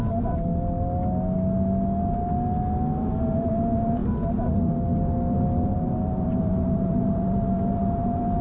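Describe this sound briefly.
Honda Civic Type R (FL5) 2.0-litre turbocharged four-cylinder heard from inside the cabin on a standing-start launch.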